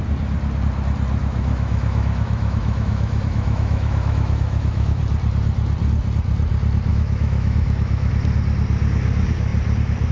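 Suzuki GSX1400's air/oil-cooled inline-four idling steadily through an aftermarket exhaust.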